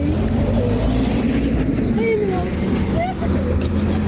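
A motor vehicle's engine running steadily as it passes on the road, a low even hum, with faint voices in the background.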